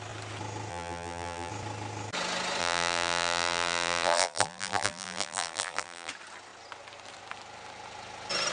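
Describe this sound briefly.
Car engine idling under a slowly rolling tyre, broken several times by clusters of sharp cracks and snaps as the tyre crushes plastic toys. The steady hum changes character at each edit.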